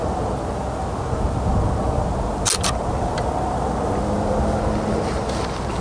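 Leaf shutter of a large-format camera lens tripped by a cable release on its T (time) setting, opening to begin a long exposure. It gives a sharp double click a little under two and a half seconds in, over a faint steady low background.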